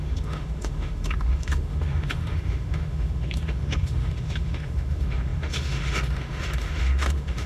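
Close-up chewing and biting of a caramel pecan cinnamon roll: irregular wet mouth clicks with small crunches, over a steady low hum.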